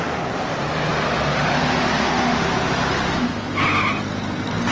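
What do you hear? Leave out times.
A car driving up and pulling to a stop with its engine running, the tyre noise swelling and fading.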